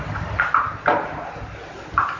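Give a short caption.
Stainless-steel tongs clicking against a frying pan and fried bread patties as they are lifted out of hot oil, about six sharp taps over a faint sizzle of shallow-frying oil.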